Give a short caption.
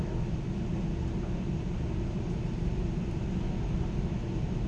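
Steady low rumble of a VRE commuter train rolling along the track, heard from on board.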